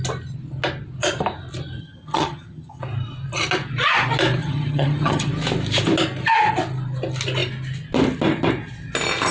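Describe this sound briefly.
Steel tire levers clinking and scraping against a spoked steel motorcycle rim in many irregular sharp knocks as the tyre bead is pried over the rim edge.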